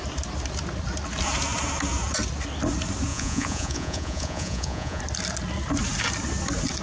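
Fork clinking and scraping against a metal camping pot as instant noodles are stirred, with a plastic seasoning sachet crinkling as it is squeezed out. Irregular sharp taps, with two stretches of rustly crinkling.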